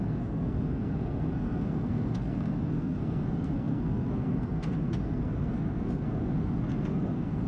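Steady, loud Airbus A330-200 cabin noise in flight: an even rumble of engine and airflow, with a few faint clicks.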